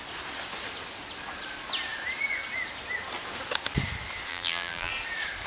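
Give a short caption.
Birds chirping and calling over and over, over a steady high hiss. Scattered light taps of a knife slicing green chillies on a wooden cutting board.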